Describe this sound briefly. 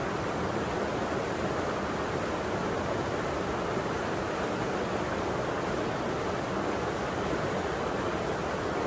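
Mountain stream water pouring in two small cascades between boulders into a pool, a steady, unbroken rush of water.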